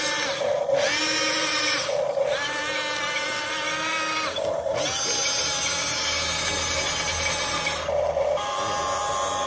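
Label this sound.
RC excavator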